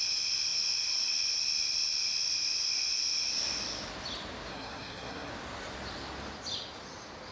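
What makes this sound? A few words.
insects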